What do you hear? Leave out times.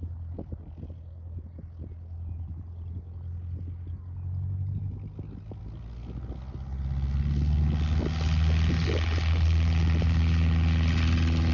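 Single-engine propeller light airplane running at low power while it taxis.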